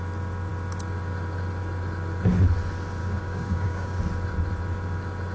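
Steady electrical hum in the recording, a low drone with a buzz of steady overtones above it, and a brief low sound about two and a half seconds in.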